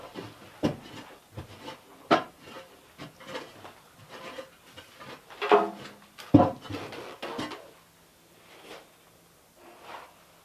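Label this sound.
shovel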